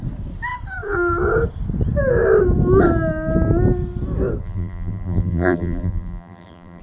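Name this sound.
dog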